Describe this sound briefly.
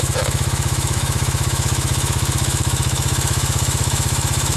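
An engine idling steadily nearby: a low, even throb that holds the same speed throughout.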